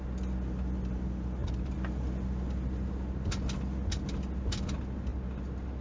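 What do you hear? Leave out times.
Cabin drone of a 1988 Toyota Hiace campervan's petrol engine and road noise while cruising, heard from inside the van.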